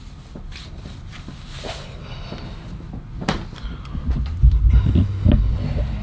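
Low, dull heartbeat-like throbbing, heaviest about four and a half to five and a half seconds in, with a couple of sharp clicks. A steady low hum comes in near the end.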